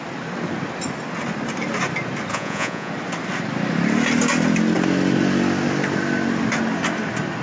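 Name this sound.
street traffic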